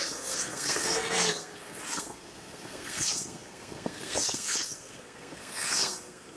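Ride noise from a bicycle on an action camera, played back fast: a run of short rushes of hiss, about one a second, with faint whining tones under them.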